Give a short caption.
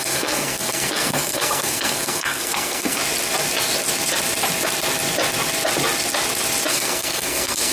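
Pork belly, kimchi and vegetables sizzling steadily on an electric smokeless grill plate, with a faint steady hum underneath and scattered sharp clicks of utensils.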